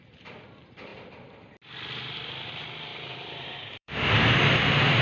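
Outdoor background noise across three short cuts: faint at first, a little louder after about two seconds, then a much louder steady rumble and hiss from about four seconds in.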